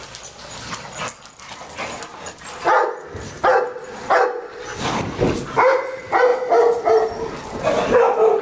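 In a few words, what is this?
dog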